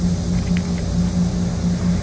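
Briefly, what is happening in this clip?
Steady low hum of a running engine, unchanging throughout, with a few faint clicks.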